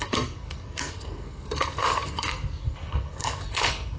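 Sharp clicks and knocks from handling a Zojirushi rice cooker's detachable inner lid as it is taken out of the cooker's lid. There are five or so separate clicks, the loudest about two seconds in and another just before the end.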